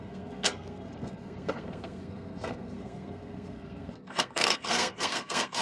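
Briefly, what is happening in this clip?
Scattered light metal clicks and clinks of parts being handled over a steady low hum.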